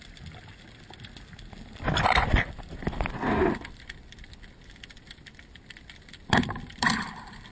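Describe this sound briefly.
Handling noise of a band-powered speargun underwater, picked up through the camera mounted on it: scattered sharp clicks and knocks, some in short clusters, with quiet stretches between.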